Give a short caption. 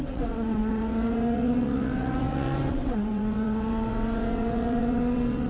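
Honda K20 four-cylinder engine in a Civic accelerating hard from a standing start, heard from inside the cabin.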